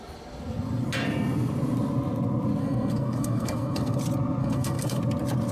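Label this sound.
pellet smoker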